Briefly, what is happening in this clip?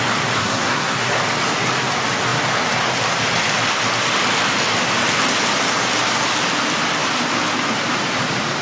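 Model trains running on the layout: a steady rushing and rattling of wheels on track with the locomotive motors whirring.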